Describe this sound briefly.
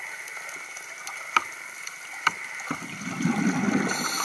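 Scuba diver's regulator heard through an underwater camera housing.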